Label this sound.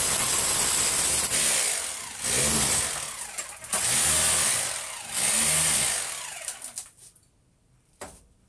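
power tool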